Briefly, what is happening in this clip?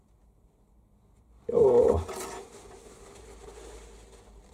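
Small metallic clicks and clinks at a stopped metal lathe.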